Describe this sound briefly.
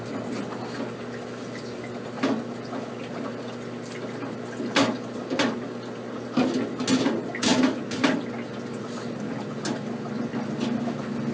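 A hamster headbutting the roof of its enclosure: irregular sharp knocks.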